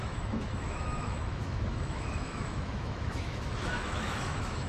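Car-body-shop machinery running steadily, with industrial robot arms' servo motors whining up and fall in pitch several times as the arms move, and a few sharp clicks.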